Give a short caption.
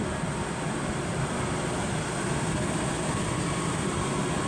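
Red DB Regio electric multiple unit pulling out along the next track, with a steady high whine and squealing wheels, its sound slowly fading as it leaves.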